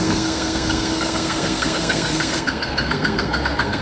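Live steam model locomotive running, its exhaust beating in a quick, even rhythm, with a steady steam hiss over it that stops about two and a half seconds in.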